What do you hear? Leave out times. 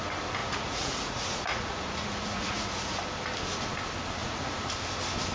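Mini paint roller being worked back and forth over a wall stencil. It makes a rhythmic rubbing swish in several runs of quick strokes with short pauses, and a few light clicks in between.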